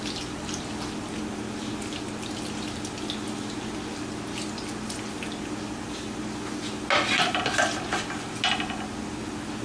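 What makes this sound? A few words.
utensil on tray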